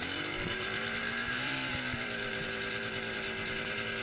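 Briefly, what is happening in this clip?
1979 Ski-Doo Blizzard 5500 snowmobile's two-stroke engine running.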